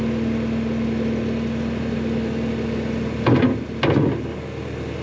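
Engine idling steadily, most likely the skid steer lifting the tractor wheel. A little past the middle two loud short sounds come about half a second apart.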